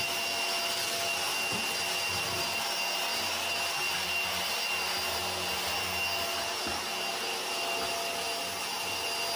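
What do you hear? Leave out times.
HART Pet Glide vacuum running on carpet: a steady motor whine over the rumble of the floor head.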